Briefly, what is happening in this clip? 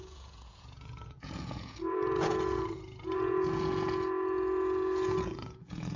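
Diesel locomotive air horn blowing four long blasts with short gaps between, the third one brief, over a low rumbling.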